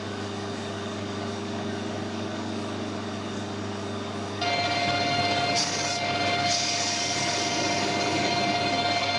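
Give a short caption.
Metal lathe running while screwcutting a 20 TPI UNF bolt thread.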